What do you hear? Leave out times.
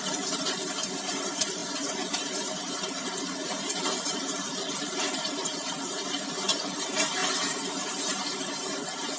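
Tofu slices frying in hot oil in a wok: a steady sizzle with crackling pops throughout.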